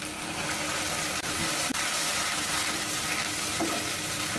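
Onion and tomato masala sizzling in hot oil in a nonstick frying pan as water is poured in and stirred with a wooden spatula. The hiss is steady, with a light tap of the spatula about two seconds in.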